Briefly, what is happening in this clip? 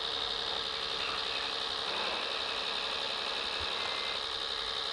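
Scale RC MAN tipper truck raising its dump body.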